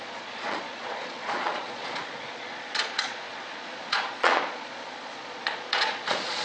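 Knocks and clicks as a wooden rudder panel and tools are handled on a workbench. Near the end a cordless drill runs steadily for about a second and a half, backing a screw out to take the rudder apart.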